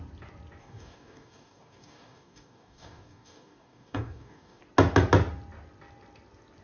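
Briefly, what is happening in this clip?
Kataifi pastry frying in shallow oil in a nonstick pan: a faint, steady sizzle and crackle with scattered small clicks.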